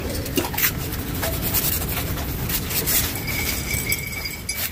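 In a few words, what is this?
ambience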